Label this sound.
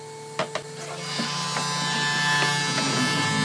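nail gun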